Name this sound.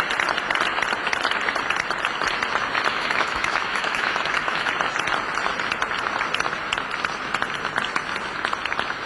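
crowd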